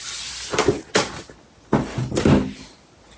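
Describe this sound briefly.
Cardboard box flaps and packing tape being pulled, torn and handled, in irregular bursts of rustling and scraping with short pauses.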